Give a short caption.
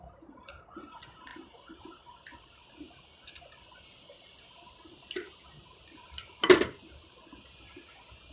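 Wet chewing and lip-smacking of someone eating crab and salad with their fingers.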